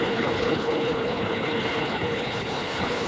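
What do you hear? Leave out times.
Japanese level-crossing warning bells ringing while Keisei electric trains pass, the wheels clattering over the rail joints.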